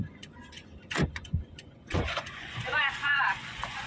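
Two sharp clunks about a second apart, from a car door being handled, followed by a brief voice.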